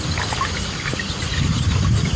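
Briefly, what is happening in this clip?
Shallow water sloshing and splashing in uneven bursts as someone wades and works in a flooded field.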